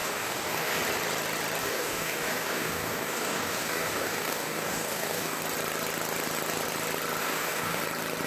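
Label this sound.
snowblower engine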